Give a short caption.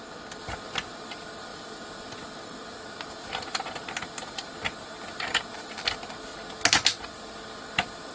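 Irregular light clicks and taps of a metal front panel and potentiometer shafts being handled and fitted together on a vintage rack effects unit.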